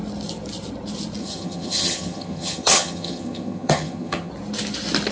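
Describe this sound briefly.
Plastic and glass spice bottles being handled: a few sharp clicks and knocks as caps are snapped and bottles are set down on a stone countertop, with quieter rustling of gloved hands between, over a steady low hum.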